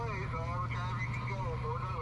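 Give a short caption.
Semi truck's diesel engine droning steadily inside the cab at highway speed.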